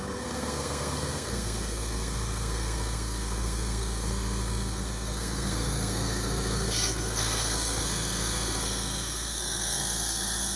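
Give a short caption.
Diesel engine of a 2012 Doosan 10/105 mobile air compressor running steadily.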